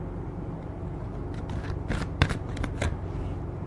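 Tarot cards being shuffled: a quick cluster of sharp clicks and snaps midway through, lasting about a second and a half.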